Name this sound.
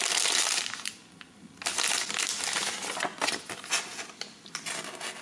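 plastic bag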